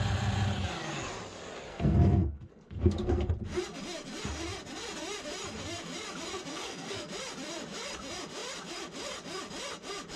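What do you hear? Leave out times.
Electric drain-cleaning machine's motor running.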